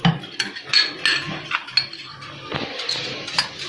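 Light, irregular clinks and taps of a spatula and a metal spoon against glass bowls as flour is spooned into cake batter and folded in, a handful of scattered ticks with soft scraping between them.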